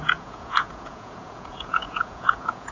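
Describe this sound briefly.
Computer keyboard typing: irregular key clicks in short runs with pauses between them.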